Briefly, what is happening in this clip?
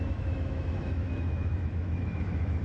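Passenger train cars rolling past close by with a steady low rumble.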